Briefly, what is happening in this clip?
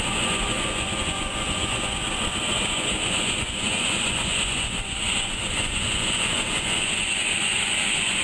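Steam tank engine moving slowly along the track, a steady hiss and rumble.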